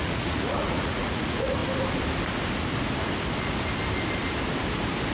TaoMi River, 埔里鎮桃米里 - Standing stream side
Birds singing, Dogs barking, Brook, A small village in the evening
Zoom H2n MS+XY
Puli Township, 桃米巷55-5號, August 2015